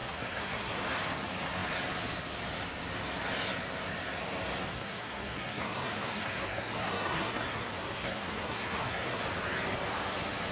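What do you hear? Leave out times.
Steady, loud machinery drone with a wash of wind and water noise, unchanging throughout.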